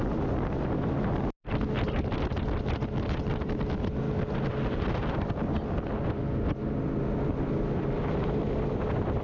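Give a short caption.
Small motorboat's engine running steadily at speed, with heavy wind buffeting the microphone and water rushing past the hull.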